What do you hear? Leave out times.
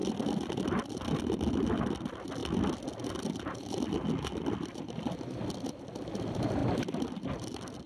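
Mountain bike riding over a dirt road, picked up by a camera mounted on its handlebars: a constant rumble from the tyres and bike, with frequent rattling knocks over the bumps.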